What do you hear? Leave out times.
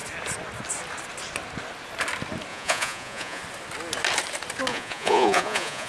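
Skateboards on a concrete skatepark: sharp, irregular clacks as boards hit and land on the concrete.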